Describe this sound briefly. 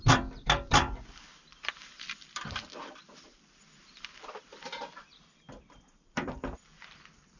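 Metal camp gear handled and set down on a kei truck's steel tailgate.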